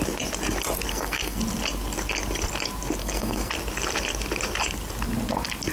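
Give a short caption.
A person chewing mouthfuls of manti dumplings with sour cream: a steady run of small mouth clicks and smacks.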